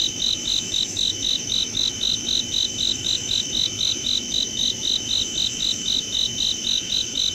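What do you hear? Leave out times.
Night insect chorus of crickets calling.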